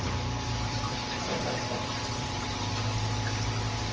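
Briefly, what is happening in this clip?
Aquarium filtration running: a steady low pump hum under the sound of moving, bubbling water.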